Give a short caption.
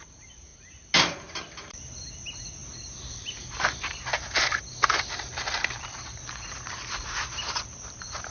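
Scattered knocks and clinks of a metal percolator coffee pot and a plastic water bottle being handled and set down on a pickup's bed liner.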